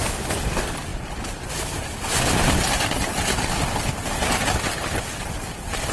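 Strong storm wind gusting against a dome tent, the nylon fabric flapping and rustling close to the microphone over a low wind rumble, with the strongest gust a little over one and a half seconds in.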